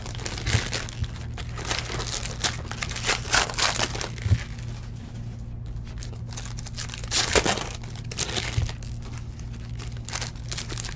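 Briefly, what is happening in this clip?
Foil trading-card pack wrappers crinkling and tearing as packs are ripped open one after another, in irregular bursts.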